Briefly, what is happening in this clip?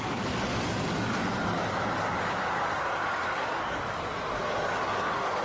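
Trains passing on the line with a loud rumble of wheels on rails.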